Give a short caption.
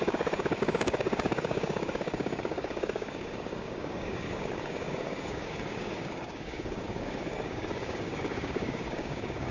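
Russian Mil Mi-8 helicopter coming in to land.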